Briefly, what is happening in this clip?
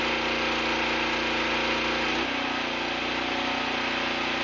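Pressure washer engine running steadily.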